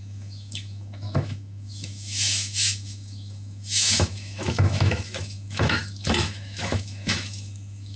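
Kitchen utensils and dishes clattering as food is handled: a string of separate clinks and knocks, with two short scraping sounds in the first half, over a steady low hum.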